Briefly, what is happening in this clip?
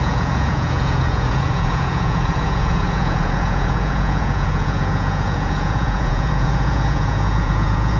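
Caterpillar diesel engine of a 1986 Ford LTL 9000 truck running under way, heard from inside the cab as a steady low drone.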